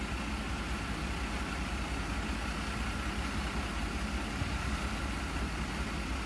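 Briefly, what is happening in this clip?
Diesel engines of a dump truck and an asphalt paver running steadily as the truck's raised bed feeds asphalt into the paver during road repaving: a constant low engine drone.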